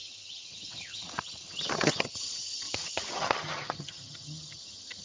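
Leafy garden plants being pulled up and broken off by hand: a rustle of leaves and stems with sharp snaps, loudest for about two seconds in the middle. A steady high insect chirring runs underneath.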